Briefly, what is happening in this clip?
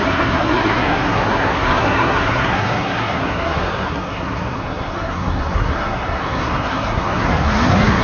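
Boeing 777-300ER's GE90 jet engines running on a landing, heard through gusty wind buffeting the microphone.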